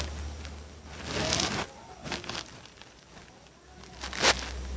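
Cloth rustling and handling noises close to a phone's microphone as fabric is arranged over it, in a few short scrapes, with one sharp bump about four and a half seconds in.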